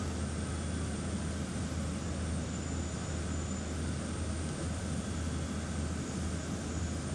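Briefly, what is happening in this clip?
City bus engine and road noise heard from inside the bus: a steady drone with a deep low hum.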